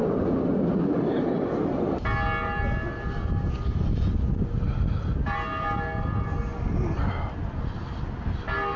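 A low rumble of a tram on its rails for the first two seconds. Then a bell tolls three slow strikes about three seconds apart, each ringing on with several tones and fading, over a steady low rumble of wind and city noise.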